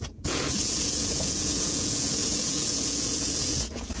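Kitchen faucet running water into the sink and down the drain through a newly installed garbage disposal, a steady hiss that starts about half a second in and shuts off near the end. It is a leak test of the new disposal's connections.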